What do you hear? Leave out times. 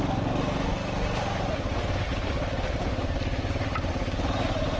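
Suzuki Djebel 125's single-cylinder four-stroke engine running steadily as the motorcycle is ridden along a rough dirt trail.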